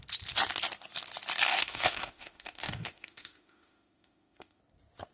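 Metallic foil wrapper of a Pokémon trading card booster pack crinkling and tearing as it is opened by hand. The crinkling stops about three seconds in, followed by a few faint clicks.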